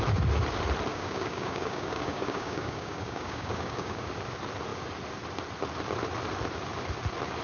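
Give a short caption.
Steady rain falling, an even hiss.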